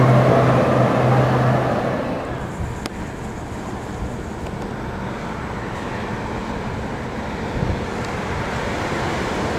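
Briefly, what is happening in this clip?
Walt Disney World monorail trains running on the elevated concrete beam: a steady rush from the rubber tyres on the beam.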